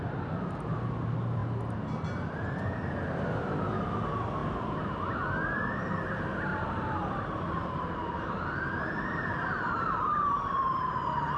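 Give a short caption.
Emergency vehicle siren sounding a wail.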